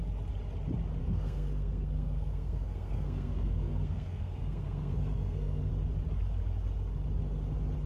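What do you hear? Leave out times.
A small motorboat's engine running steadily, a low even hum, with a few brief gusts of wind buffeting the microphone.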